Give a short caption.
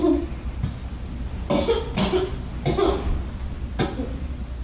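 Short coughs in small bursts.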